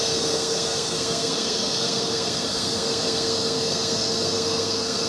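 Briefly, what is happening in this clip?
Jet engines of a taxiing Airbus A320 airliner running at taxi power: a steady rushing noise with a steady droning tone.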